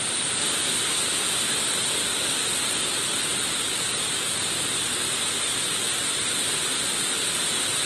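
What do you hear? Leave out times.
Heavy rain falling on the metal roof of a steel-frame building: a steady, even rush of noise that does not let up.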